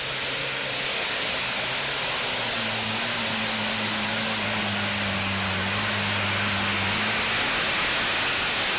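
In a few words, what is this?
4x4 engine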